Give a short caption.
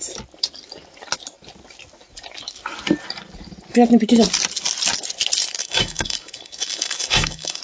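Close-up eating sounds: chewing and crunching of food, with small clicks of chopsticks and plastic food containers.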